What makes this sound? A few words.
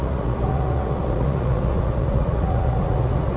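car interior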